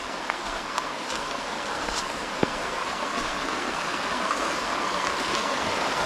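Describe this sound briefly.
Shallow mountain creek running over rocks.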